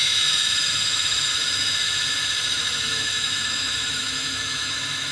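Faulty Quantum Fireball ST 3.5-inch IDE hard drive spinning down: the spindle's high whine and airy hiss fade steadily as the platters slow.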